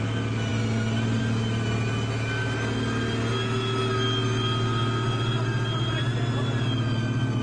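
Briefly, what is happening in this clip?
An engine running steadily at constant speed: a low hum with faint whining tones above it that drift slightly in pitch.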